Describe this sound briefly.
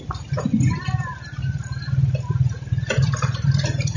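Motorcycle engine running with a steady low hum while riding over a rocky dirt road, with many short knocks and rattles over a rushing noise.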